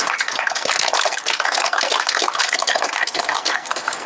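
Audience applauding: many hands clapping at once, thinning out near the end.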